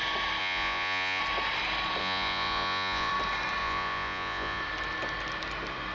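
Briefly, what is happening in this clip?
HO scale model freight train rolling past.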